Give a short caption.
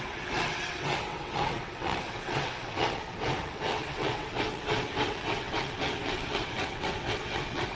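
Steam locomotive working away with rhythmic exhaust chuffs over a steady hiss of steam.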